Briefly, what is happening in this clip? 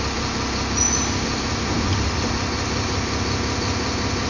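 Alexander ALX400 double-decker bus heard from inside the lower deck while under way: steady engine and road rumble.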